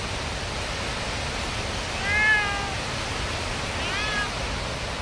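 Black domestic cat meowing three times, each meow rising then falling in pitch, the last one shorter and fainter. A steady waterfall rush runs underneath.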